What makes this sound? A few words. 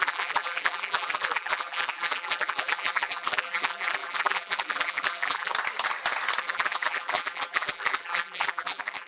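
applause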